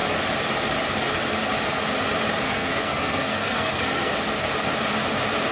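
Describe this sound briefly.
MSR PocketRocket 2 canister-stove burner running with a steady, loud rushing hiss of burning gas, fed through a remote hose adapter from the canister, while the flame is turned between low and high at the canister valve.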